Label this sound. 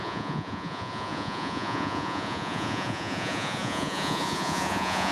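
airplane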